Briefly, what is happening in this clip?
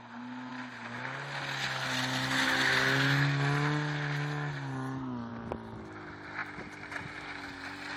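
Small car's engine revving hard as it drifts through a snowy bend close by, with the hiss of tyres on snow.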